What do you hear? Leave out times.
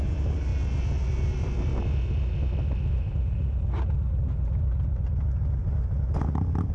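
Touring motorcycle engine running at road speed with steady wind rush, a constant low rumble.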